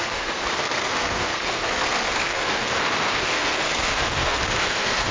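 Steady rain falling during a thunderstorm, an even hiss that grows slightly louder toward the end.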